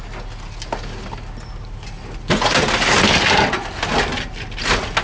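Metal air-conditioner condenser unit scraping and clattering as it is pushed onto a truck bed, loudest a little past halfway, with a few lighter knocks after.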